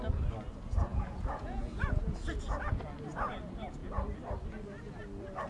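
A dog whining and yipping in short, high, repeated cries, about two a second.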